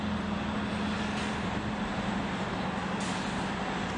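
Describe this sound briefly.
Diesel switcher locomotives running past with a train of container cars.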